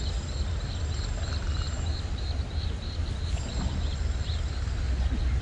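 A steady low rumble, with an animal's high chirp repeating evenly about three times a second.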